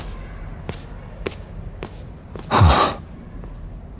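A single breathy sigh, "haa", about three seconds in, dropping in pitch as it trails off. A few faint ticks come before it.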